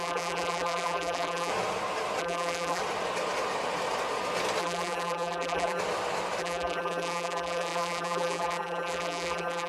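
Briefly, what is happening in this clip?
Kubota 75-horsepower tractor driving at road speed, heard from inside its cab: steady engine and drivetrain noise that holds the same level throughout.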